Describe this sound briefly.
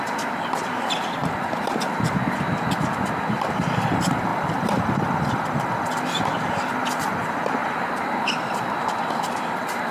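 Tennis court ambience: a steady background hiss with a thin high hum, and scattered sharp knocks of tennis balls, about eight over the stretch.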